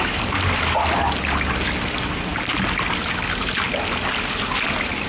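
Bath water sloshing softly in a foam-filled tub, with small irregular splashes and drips.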